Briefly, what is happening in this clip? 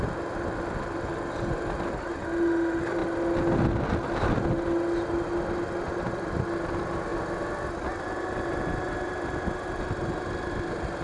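Yamaha DragStar Classic's V-twin engine running at a steady cruising speed, heard with road and wind noise from the moving motorcycle.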